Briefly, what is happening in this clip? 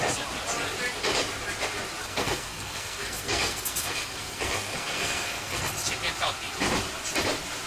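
Nagano Electric Railway 1000 series Yukemuri express train running at speed, heard from its front observation seats.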